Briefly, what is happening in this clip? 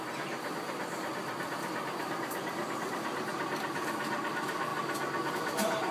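Amusement-park tractor-ride car running steadily along its guided track, giving an even mechanical hum with a few faint clicks.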